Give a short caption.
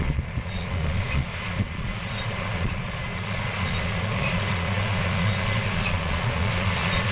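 Case IH 8010 combine harvester working through standing barley: a steady drone of the engine and threshing machinery, with a thin, steady high whine over it.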